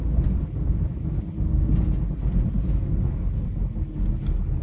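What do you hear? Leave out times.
A car driving, its engine and road noise a steady low rumble, with a faint hum that comes and goes.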